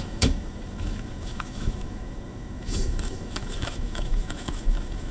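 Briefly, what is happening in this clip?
Football trading cards being flipped through one by one from a stack in the hands: faint, quick clicks and slides of card stock against card stock.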